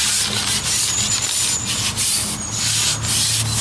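Soft, uneven rubbing and rustling noise that swells and fades, over a faint steady low hum, with a few faint high bird chirps.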